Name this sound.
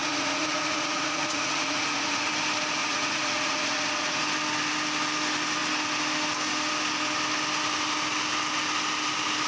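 generator engine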